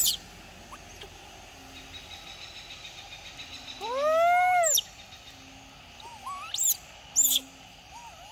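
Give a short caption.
Long-tailed macaques calling.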